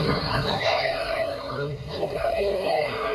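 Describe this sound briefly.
Young children crying: long, high, wavering wails and sobs.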